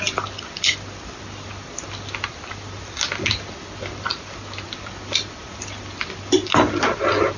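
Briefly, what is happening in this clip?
Chewing and eating sounds from two people eating chicken and pancit canton noodles, with forks and spoons clicking and scraping on plates now and then.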